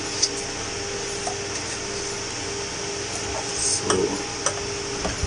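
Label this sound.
syringe pump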